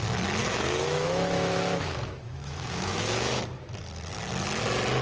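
Engines of full-size demolition derby cars revving, their pitch rising and falling, with two brief dips in loudness about halfway through.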